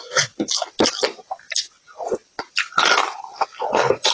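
Close-miked chewing of a mouthful of khichdi eaten by hand, with wet lip smacks and quick mouth clicks coming irregularly and a short lull about two seconds in.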